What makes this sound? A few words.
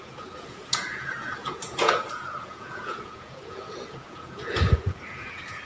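distribution board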